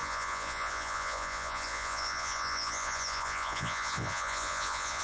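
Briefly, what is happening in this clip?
Birds chirping and trilling over a steady hiss.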